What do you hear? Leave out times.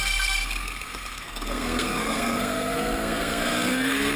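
KTM EXC 300 two-stroke enduro engine accelerating through the gears.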